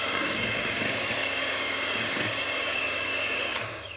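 Contempo electric hand mixer running at a steady high whine as its beaters churn thick muffin batter in a stainless steel bowl. About four seconds in, the motor winds down, falling in pitch, and stops.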